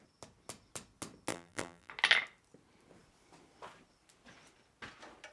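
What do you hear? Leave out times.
Blacksmith's tools handled at the anvil and vise: a quick run of about six sharp clicks.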